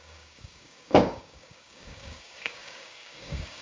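Halved Brussels sprouts sizzling faintly in oil and butter in a stainless steel frying pan, with one sharp knock about a second in and a small click later.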